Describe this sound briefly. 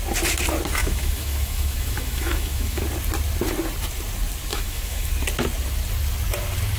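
A steel ladle stirring and beating thin jalebi batter of maida in a plastic bucket, with irregular knocks of the ladle against the bucket and wet slaps of batter, over a faint steady sizzle of jalebis frying in hot oil.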